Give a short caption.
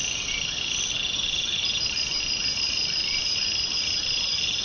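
Night-time insect chorus.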